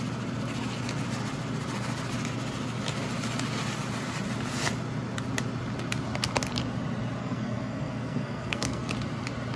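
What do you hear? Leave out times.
Cream sauce simmering in a skillet over a steady low hum.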